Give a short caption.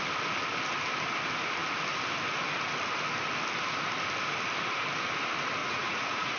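Heavy rain pouring steadily: a dense, even hiss of drops striking pavement and hard surfaces, with runoff streaming off a roof edge.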